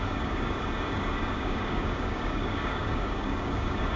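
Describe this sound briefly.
CB radio receiver hiss and static over the steady road and engine rumble of a moving car, with a weak voice from a distant station faint under the noise.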